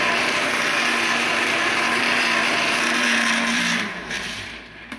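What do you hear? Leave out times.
Electric blender running steadily, grinding hard stale bread into breadcrumbs.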